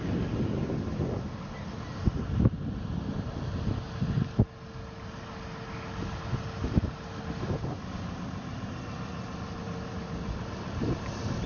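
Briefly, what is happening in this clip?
Utility bucket truck running outdoors, its engine and boom hydraulics working, with a thin steady whine in places and a few sharp knocks or clicks.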